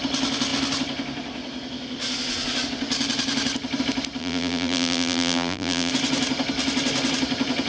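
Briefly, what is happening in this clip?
Built-in printer of an evidential breath-alcohol test instrument printing the result ticket.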